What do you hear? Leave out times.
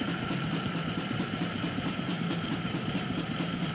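Death/black metal demo recording with distorted guitars and fast, dense drumming at a steady pulse.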